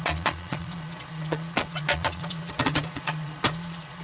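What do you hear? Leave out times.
Wooden cabinet carcass panels knocking and clunking as they are handled and pressed into place: about a dozen sharp knocks at uneven intervals, over a steady low hum.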